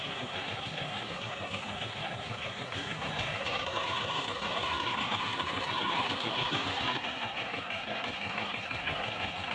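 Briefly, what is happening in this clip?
Single-cylinder diesel engine of a two-wheel power tiller running steadily with a fast, even chug as the tiller is driven.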